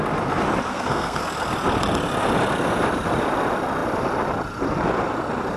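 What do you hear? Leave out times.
Steady road traffic noise, with motor vehicle engines running.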